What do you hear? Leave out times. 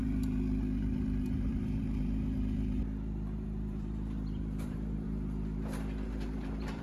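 The 2017 Acura NSX's twin-turbo 3.5-litre V6, modified with downpipes, idling steadily.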